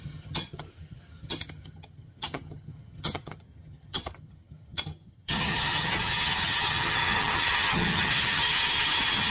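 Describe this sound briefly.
Irregular metal clanks and knocks of tools and a pry bar on a steel truck chassis frame.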